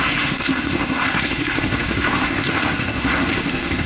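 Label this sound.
goose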